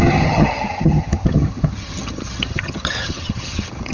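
Handling noise from a plastic start/stop button assembly: a run of small, irregular clicks and rubbing close to the microphone, over a low rumble.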